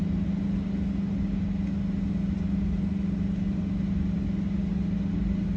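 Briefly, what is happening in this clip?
Steady, loud cabin drone of a Boeing 737-700 heard from a forward seat, its CFM56-7B jet engines running at idle before takeoff. The hum holds one pitch.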